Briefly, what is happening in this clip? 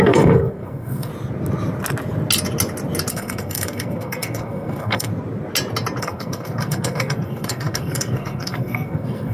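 Clatter and metallic clinking as a car wheel is hung on the hub and its lug nuts are handled.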